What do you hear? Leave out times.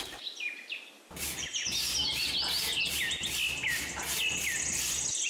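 Small hand trowel scraping and scooping damp sand in irregular strokes, over birds chirping continually.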